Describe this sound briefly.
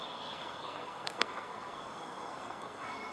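Birds calling over a steady distant hum.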